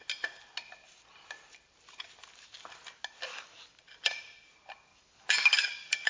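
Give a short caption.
Hammer blows on a screwdriver used as a drift, knocking the old wheel-bearing race out of a rear brake drum bit by bit. The metal strikes come in quick, irregular clusters with a ringing tone, and there are short pauses between the clusters.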